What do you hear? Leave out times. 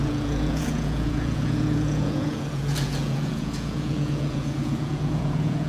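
Lawn mower engine running steadily at a constant pitch, gradually growing fainter.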